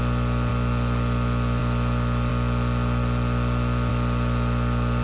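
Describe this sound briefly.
Steady electrical mains hum and buzz with a stack of fixed overtones over an even hiss, unchanging throughout, with no voices coming through. This is the sign of the audio feed's signal having dropped out, leaving only the sound system's hum.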